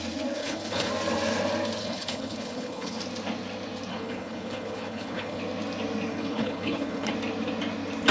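Centrifugal oil spinner running with a steady hum as its basket of fried jackfruit chips spins to throw off the frying oil.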